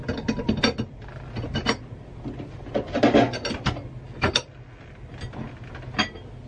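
Runs of quick metallic clicks and clinks from hand tools and bolts as the new stainless chainplates are bolted through from inside the boat, in scattered bursts with a denser patch about halfway through.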